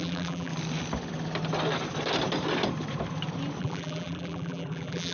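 Mercury outboard motor running steadily at low speed, a constant hum, with a short burst of noise and a few knocks about two seconds in.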